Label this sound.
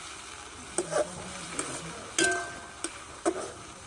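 spatula on wok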